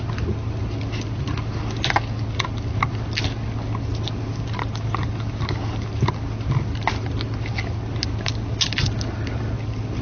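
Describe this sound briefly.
Pit bull gnawing on a large beef bone.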